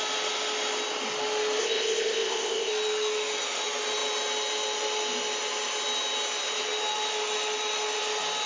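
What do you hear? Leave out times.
Electric blower of a homemade air-conditioned suit running steadily, a steady whine over a rush of air, forcing air in through the top of the suit.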